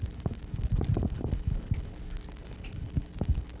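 Several soft low thumps and knocks, most of them in the first two seconds, over a steady low electrical hum.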